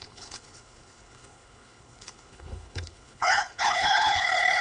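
A rooster crowing once: a short first note about three and a half seconds in, then a long, loud held note.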